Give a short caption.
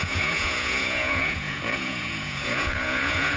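Motocross bike engine heard from the rider's helmet, revving up and dropping off again and again as it is ridden hard through the turns and straights of a sand track.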